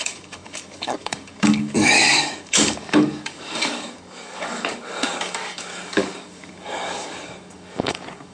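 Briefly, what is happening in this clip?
Handling noise.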